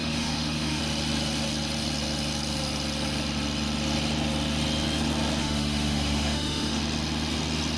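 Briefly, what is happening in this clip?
1988 John Deere 322 garden tractor's Yanmar three-cylinder 18 hp gasoline engine running steadily at raised throttle while the tractor is driven.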